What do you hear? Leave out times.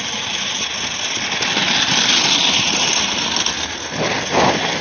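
A battery-powered toy train running on plastic track: the small motor and gears whirring and the wheels clattering, rising and falling in loudness as it circles.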